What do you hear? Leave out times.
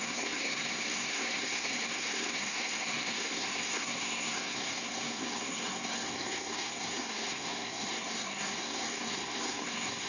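Toroidal coil winding machine running steadily as it winds copper wire onto a small toroidal core. It gives a continuous high-pitched whine over a mechanical hum.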